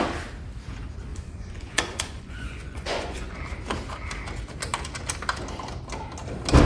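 Scattered clicks and light knocks of parts being handled inside an opened Xerox WorkCentre copier, with a louder knock about six and a half seconds in.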